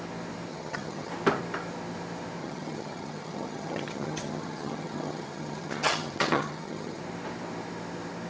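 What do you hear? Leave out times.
Kitchen handling noises: dishes, containers and utensils knocked and set down at irregular intervals.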